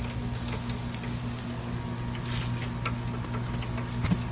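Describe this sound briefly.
Battered speckled trout fillets sizzling steadily in the oil of a deep fryer.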